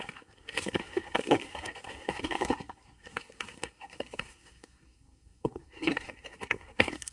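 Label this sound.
sand crunching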